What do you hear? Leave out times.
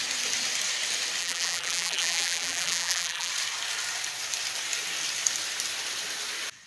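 A model passenger train runs past close by, its wheels rolling on the track with a steady hiss and scattered small clicks.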